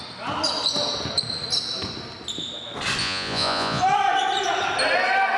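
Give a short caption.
Live indoor basketball game sound: a basketball bouncing on a hardwood gym floor, sneakers squeaking, and players calling out, all echoing in the hall.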